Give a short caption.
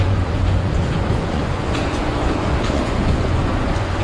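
City street traffic noise.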